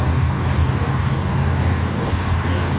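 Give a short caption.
Monster truck engine running with a steady low rumble.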